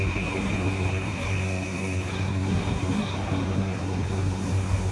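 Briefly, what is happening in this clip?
Electric commuter train pulling into a station and slowing.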